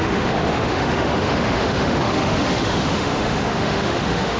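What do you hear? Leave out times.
Loud, steady rush of whitewater rapids churning around and under an inflatable raft, heard close up, with spray and wind buffeting the microphone.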